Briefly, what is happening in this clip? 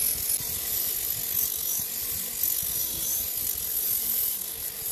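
Electric bench motor spinning a wire brush wheel, with the metal frame of a toy revolver pressed against it: a steady scratchy rasp over the motor's hum, cleaning the old metal.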